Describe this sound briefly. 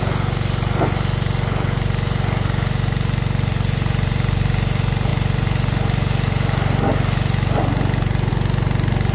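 Engine-driven pressure washer running steadily, with the jet from its lance hissing against a metal road sign.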